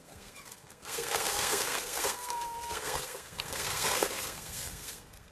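A crinkling, rustling noise that starts about half a second in and lasts about four seconds, with a brief steady high note partway through.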